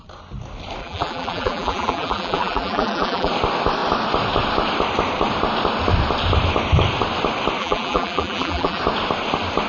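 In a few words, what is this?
applause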